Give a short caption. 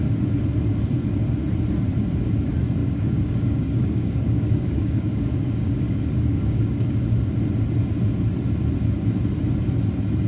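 Steady low rumble of a Boeing 737-800's CFM56-7B turbofan engines and airflow, heard inside the passenger cabin beside the wing.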